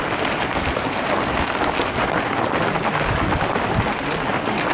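Mountain bike tyres crunching and crackling over loose gravel and stones as riders roll past, with a sharper click about two seconds in.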